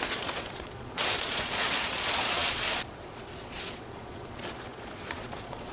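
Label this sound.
plastic bag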